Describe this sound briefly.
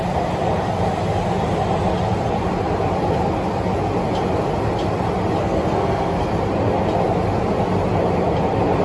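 Tokyu 5050-series electric train heard from inside the passenger car: the traction motor whine rises in pitch as the train picks up speed.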